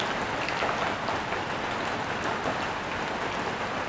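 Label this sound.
whisk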